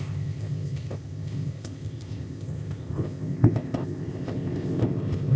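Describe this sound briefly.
A spatula stirring sliced vegetables around an oiled non-stick frying pan, with scattered soft scrapes and taps, over a steady low hum.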